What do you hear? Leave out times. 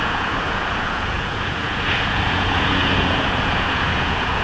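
Evolve Bamboo GTX electric skateboard riding along asphalt: a steady rolling hiss from the wheels on the road, mixed with wind noise on the microphone.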